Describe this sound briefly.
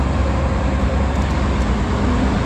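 Road traffic noise: a steady low rumble of passing motor vehicles.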